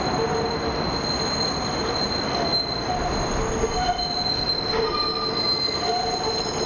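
Vintage New York City subway train's wheels squealing as it rounds a sharp curve on elevated track. A steady high squeal lasts throughout, with other squeal pitches coming and going over the rumble of the wheels.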